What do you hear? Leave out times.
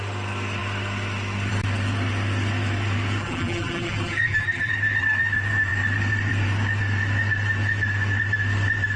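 Metal lathe turning the broken end of a Massey Ferguson 240 rear axle.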